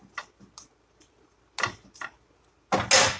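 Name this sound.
spatula and pan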